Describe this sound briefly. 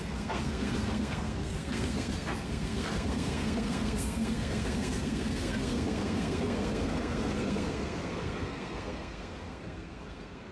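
A diesel-hauled grain train passes at speed.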